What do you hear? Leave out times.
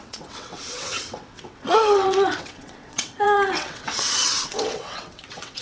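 People's voices making wordless murmurs and groans, the bending pitch of moaning rather than words. A few sharp clicks of handling come in between.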